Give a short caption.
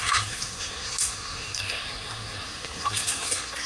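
Shallow stream water sloshing and splashing in short bursts as a person wades and gropes by hand along the muddy stream bed for snails.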